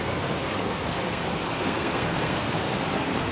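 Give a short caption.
Water of a rocky forest stream rushing and cascading over rocks in a small waterfall, a steady rush of noise.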